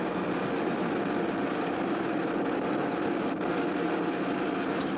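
A 5-horsepower direct-current electric motor running steadily, powered through a controlled rectifier (static switching) rather than a contactor.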